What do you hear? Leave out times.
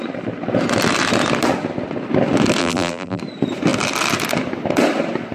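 Many fireworks going off at once across a city skyline: a continuous rumble of overlapping distant bangs and crackle.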